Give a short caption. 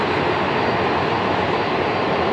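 Steady jet engine noise of a Boeing 737-800 taxiing at low power, its CFM56 turbofans heard from across the airfield.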